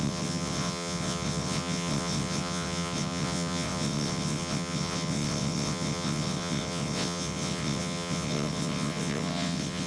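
Portable fire pump's engine idling steadily.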